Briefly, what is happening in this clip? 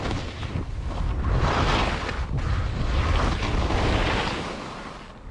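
Wind rumbling on the microphone, mixed with the hissing scrape of skis turning on chopped, tracked snow in several surges.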